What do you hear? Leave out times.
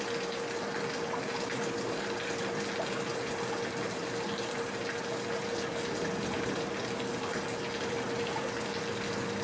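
Steady rain falling, with water pouring and splashing from leaky gutters, over a faint steady hum.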